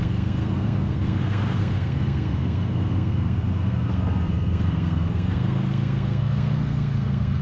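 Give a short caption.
Side-by-side UTV engine running and revving up and down as it drives a muddy, rutted trail, with a faint steady high whine through much of it.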